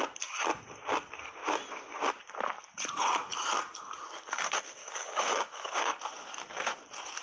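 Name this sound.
chewing ice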